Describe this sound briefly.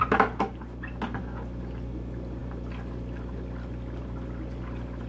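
Aquarium water siphoned through clear vinyl tubing and pouring into a plastic bucket of water, a steady trickle over a low equipment hum.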